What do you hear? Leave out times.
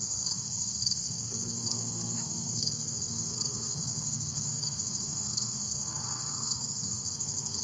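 Insects trilling steadily in a high-pitched chorus.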